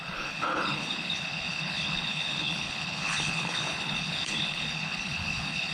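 Night insect chorus: a steady, high-pitched trilling, with one sharp crack about four and a half seconds in.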